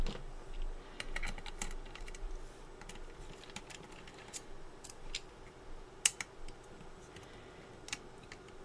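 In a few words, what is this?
handling noise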